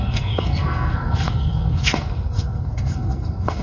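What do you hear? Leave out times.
Tennis ball being hit and bouncing on a hard court.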